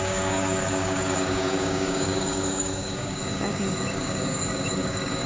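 Multirotor drone hovering: a steady hum of spinning propellers with several pitched tones, which shift a little partway through.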